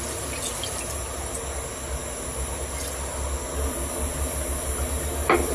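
A little water poured from a mug into a hot pan of beef in sauce, the liquid bubbling and simmering. Two sharp clicks come close together near the end.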